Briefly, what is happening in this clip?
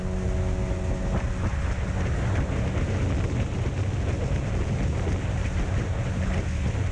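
Yamaha 15 hp outboard motor speeding up.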